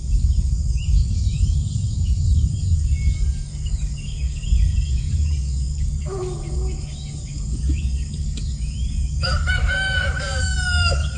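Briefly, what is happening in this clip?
Rooster crowing.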